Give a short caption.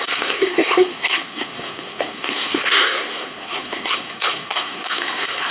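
Akita puppy chewing and smacking at a sticky chocolate eclair toffee that gums up her teeth.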